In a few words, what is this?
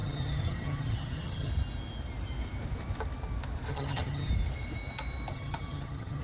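bird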